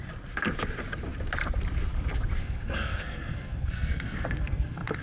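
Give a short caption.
Water splashing and lapping against a small boat's hull as the boat moves, with scattered knocks and clicks from on board and a low wind rumble on the microphone.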